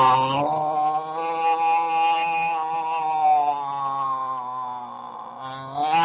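A person's long, drawn-out moan held on nearly one pitch for several seconds, then a second, shorter moan that stops just before the end: someone moaning in a nightmare in their sleep.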